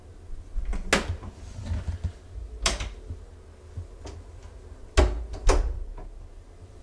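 A wooden front door and its lock being handled: a few sharp clicks and knocks a second or two apart, over low rumble.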